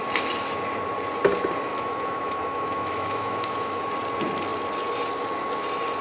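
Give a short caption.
Induction cooktop running: a steady hiss with a constant high whine.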